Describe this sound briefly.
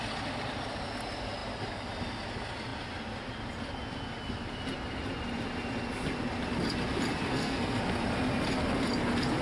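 Class 47 diesel locomotive running past at low speed with its engine droning steadily and a faint falling whine.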